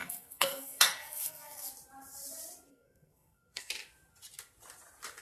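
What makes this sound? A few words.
mixer grinder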